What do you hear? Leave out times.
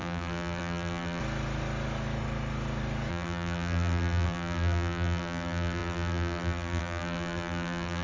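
Small gas engine of a Huskee hydraulic log splitter running steadily, its note shifting slightly a few times.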